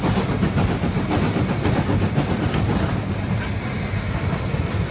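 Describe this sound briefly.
LNER B12 4-6-0 steam locomotive heard from its footplate, running with rapid exhaust beats.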